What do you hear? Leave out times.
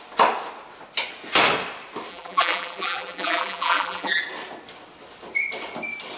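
Hand ratchet wrench loosening the front strut's upper mounting nuts: a string of short, sharp ratcheting strokes.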